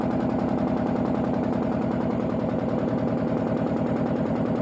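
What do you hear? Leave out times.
A motor boat's engine running steadily with a rapid, even beat.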